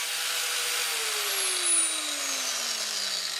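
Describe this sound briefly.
Angle grinder fitted with a homemade grinding disc, pieced together from two cracked discs, on its first test run.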